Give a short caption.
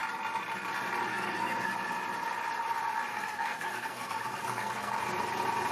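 Marx tinplate toy locomotive running on three-rail track.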